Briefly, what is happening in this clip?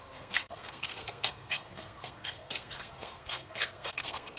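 A utensil scraping and knocking against a non-stick wok as a dry, crumbly semolina and khoya mixture is stirred.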